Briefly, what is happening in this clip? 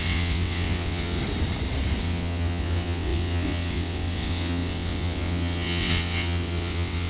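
Freight cars of a Canadian Pacific manifest train (tank cars and covered hoppers) rolling past at steady speed.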